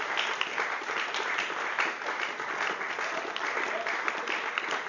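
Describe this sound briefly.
Audience applauding steadily, a dense patter of many hands clapping.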